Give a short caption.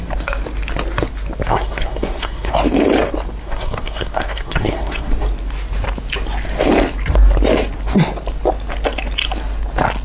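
A person eating braised pork belly and sauce-soaked rice, picked up close on a clip-on microphone: chewing and biting as a steady run of small clicks, some louder, over a low hum.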